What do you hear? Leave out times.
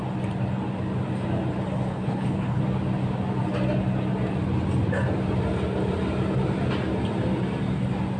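A steady low mechanical hum, like a motor or engine running, with a few short clicks.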